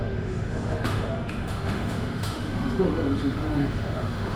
neoscenes: Gate 63 coffee shop
Mascot New South Wales, Australia, 2 December 2010, ~07:00